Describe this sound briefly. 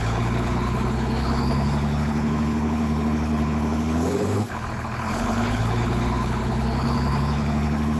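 Heavy bus diesel engine idling steadily.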